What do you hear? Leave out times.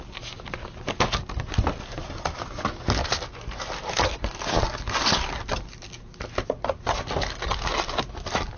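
Plastic box wrap and foil trading-card pack wrappers crinkling and tearing as a hobby box is opened and its packs handled, in irregular rustles with sharp crackles.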